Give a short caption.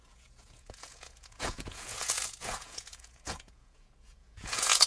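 Hands squishing and pressing a foam-bead slime (floam), making crackling and bubble pops as trapped air bursts and the beads crunch. The pops come in irregular clusters of quick bursts, with quieter crackle between.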